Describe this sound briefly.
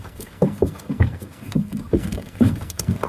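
Handling noise as a spiny dogfish is worked free of a gill net and held on a boat deck: irregular knocks, taps and rustles of net and fish against the hull, with no steady engine sound.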